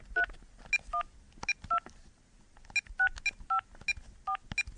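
Touch-tone telephone being dialed: the dial tone breaks off and a string of short keypad tones follows, each with a click, in two quick runs with a brief pause between them.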